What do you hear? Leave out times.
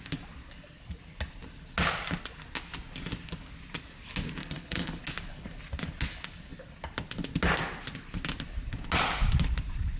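Wood being chopped.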